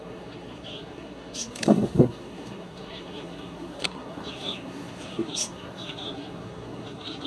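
Short, high bird chirps repeated again and again, with a sharp click about halfway through.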